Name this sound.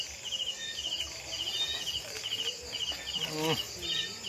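cricket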